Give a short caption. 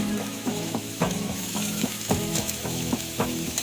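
Sliced potatoes and red onion sizzling in oil in an aluminium frying pan, with a metal spoon stirring and scraping them against the pan in scattered sharp clicks.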